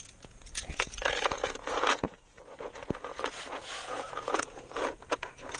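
Rummaging behind a car seat and pulling out a portable battery pack: irregular scraping, rustling and small knocks as it is dragged free and lifted.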